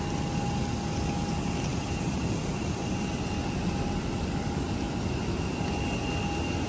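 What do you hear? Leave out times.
Steady jet-turbine noise from aircraft on an airport apron: a low roar and hiss with a thin, constant high whine.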